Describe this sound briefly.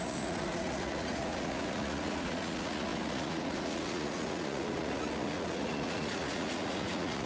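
BNSF double-stack intermodal train rolling past: a steady, loud noise of steel wheels on rail from the well cars.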